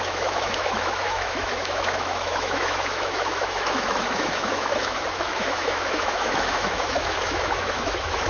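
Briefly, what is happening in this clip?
Flowing stream water, a steady rushing sound.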